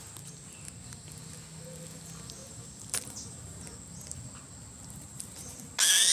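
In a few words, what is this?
bird of prey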